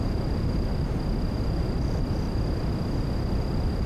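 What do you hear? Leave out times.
Steady outdoor hiss and rumble picked up by a trail camera's microphone, with a thin, continuous high-pitched tone and a few faint, short high chirps.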